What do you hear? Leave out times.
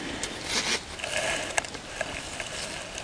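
Trail-camera mounting strap being wrapped around a tree trunk and worked through its buckle: rustling of webbing and clothing with scattered clicks and scrapes.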